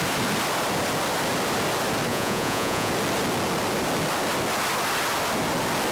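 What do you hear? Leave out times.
Freefall wind blasting across the camera's microphone during a tandem skydive: a loud, steady rush of noise that begins as the pair leaves the aircraft.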